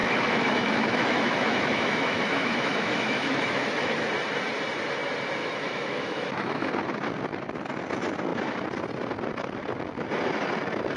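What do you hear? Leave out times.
Freight train of bogie hopper wagons passing close at speed: a loud, steady rush of wheel-on-rail noise.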